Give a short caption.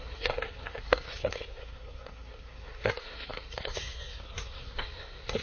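Metal tongs clicking and tapping against the wire grill of a charcoal shichirin stove as slices of lamb are turned, in short irregular clicks.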